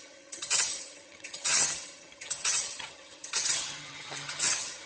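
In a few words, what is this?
welder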